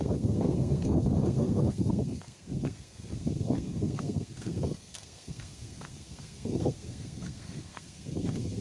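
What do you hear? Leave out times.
Footsteps on a dry dirt hiking trail, walking downhill, with irregular low rumbling gusts on the microphone.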